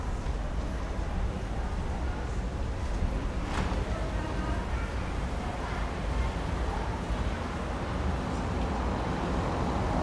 leipzig, nachbarschaftsschule in der gemeindeamtsstraße.
vor der nachbarschaftsschule in der gemeindeamtsstraße. startende autos, passanten, schwatzende lehrerinnen.
Leipzig, Deutschland